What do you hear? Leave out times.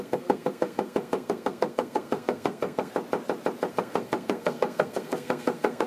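Large kitchen knife rapid-chopping cucumber into fine strips on a plastic cutting board.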